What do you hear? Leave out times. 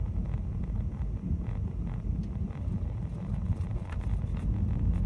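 Low, steady rumble of a car driving over a snow-covered road, heard from inside the cabin.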